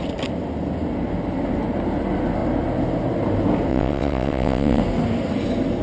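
Steady, muffled low rumble picked up by a camera strapped to a dog's back, a blend of nearby street traffic and the camera rubbing and jostling as the dog moves. There is a small click about half a second in.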